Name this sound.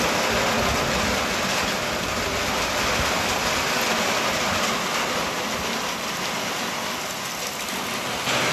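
rain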